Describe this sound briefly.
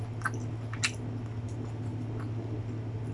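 Close-up chewing, with irregular wet mouth clicks and smacks, as someone eats rice and fried fish by hand. A steady low hum runs underneath.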